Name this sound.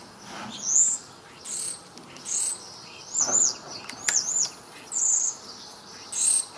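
bird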